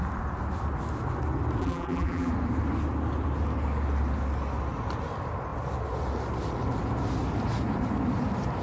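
Outdoor street noise with road traffic: a steady low rumble of a vehicle running, which drops away a little past halfway, over a general hiss of the street.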